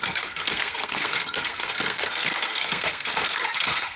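Steel balls of a vintage pachinko machine being shot and clattering down through the pins and pockets of the playfield: a dense, irregular patter of small metallic clicks and taps.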